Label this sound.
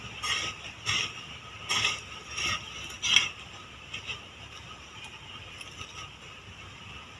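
hoe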